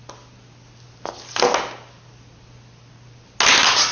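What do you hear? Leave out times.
Ice hockey stick blade scraping and clacking against a puck and a smooth hard floor as the puck is scooped and flipped up with the toe of the stick, in two busy bouts with single knocks in a quieter stretch between. A steady low hum runs underneath.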